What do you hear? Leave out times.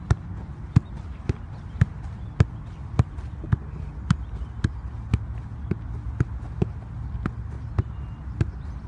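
A football being kept up off the foot.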